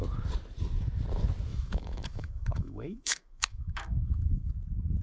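Wind buffeting the microphone in an uneven rumble, with three sharp clicks in quick succession a little past the middle.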